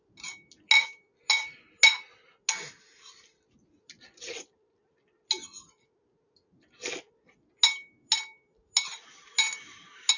Eating slurping borscht soup at the festival
eastern, lunch, russian, food, soup, taste, dishes, slavic, bowl, beetroot, slurping, borscht, red, smak, eating, ukraine, festival, coisine, ukrainian, beet, lithuanian, european, polish, cabbage